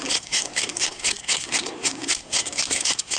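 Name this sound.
fish scaling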